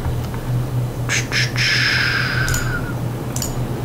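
Several scattered clicks from a computer mouse and keyboard over a steady low hum, with a soft hiss about two seconds in.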